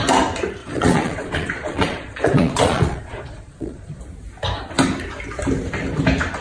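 Dogs crunching and chewing raw broccoli, zucchini and apple: faint, irregular crackly crunches and wet chewing clicks.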